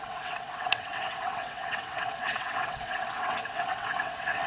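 Golden syrup and water boiling in a small stainless steel saucepan as a steady bubbling hiss, stirred with a silicone spatula, with a few faint clicks. The syrup is being reduced until it thickens.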